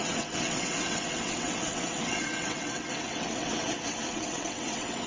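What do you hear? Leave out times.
CO2-shielded MIG welding arc running steadily as 1.2 mm 308L flux-cored wire lays a horizontal fillet weld on 304 stainless steel: an even, unbroken hiss.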